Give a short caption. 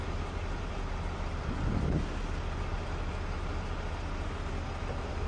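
Rollback tow truck's engine running steadily with a low drone.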